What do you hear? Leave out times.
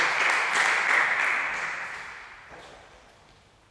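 A table tennis rally.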